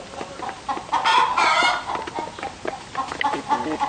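Hens and a rooster clucking while they peck grain off concrete, their beaks tapping rapidly, with one louder drawn-out call about a second in.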